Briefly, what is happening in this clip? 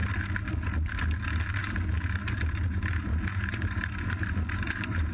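Wind and road vibration picked up by a seat-post-mounted GoPro Hero 2 in its housing on a moving road bike: a steady low rumble with frequent small clicks and rattles from the bumps in the asphalt.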